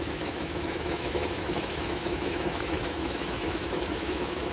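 Heavy rain pouring down, a steady, even hiss of water.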